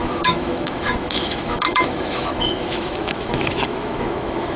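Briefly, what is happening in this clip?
Antique Willcox & Gibbs single-thread chain-stitch sewing machine stitching through fabric.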